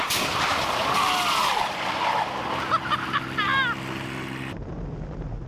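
2000 Ford F-150 pickup sliding in tight circles on asphalt: the engine running hard under load while the rear tires squeal and skid, with a few short rising-and-falling squeals past the middle. About four and a half seconds in, the sound changes suddenly to a lower rumble.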